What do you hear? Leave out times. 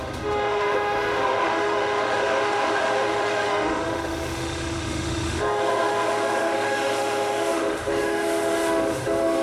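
Norfolk Southern freight locomotives passing close by.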